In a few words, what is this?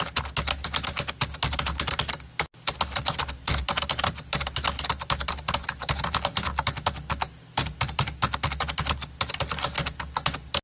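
keyboard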